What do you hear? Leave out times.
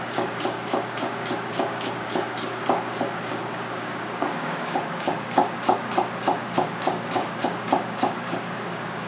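Chef's knife finely shredding cabbage on a plastic cutting board.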